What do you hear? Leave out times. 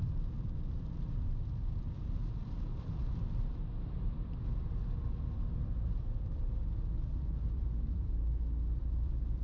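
2021 Volkswagen Passat B8 with the 2.0 TDI diesel, driving on a wet road: a steady, loud rush of tyre and road noise over a low engine hum.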